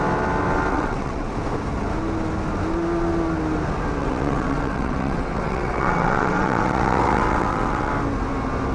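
Sport motorcycle engine running at speed with wind rush, its revs rising and falling through the bends. A second motorcycle's engine joins in about five and a half seconds in, alongside the first.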